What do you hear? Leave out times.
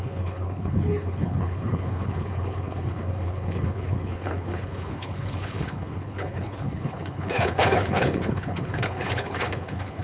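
Komatsu hydraulic excavator's diesel engine running steadily under load as it digs soil and loads a dump truck. Several short clanks and rattles come from the bucket and from soil dropping into the steel truck bed.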